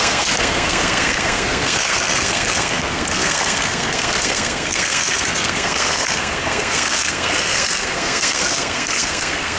Morocco, Mirleft, Sidi Moulay Abdellah beach, Atlantic Ocean